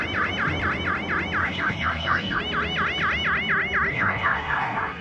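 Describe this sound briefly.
Police car siren sounding a fast, rapidly repeating warble.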